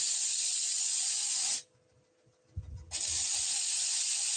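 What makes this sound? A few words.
sanding disc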